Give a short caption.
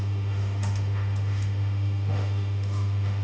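Steady low hum.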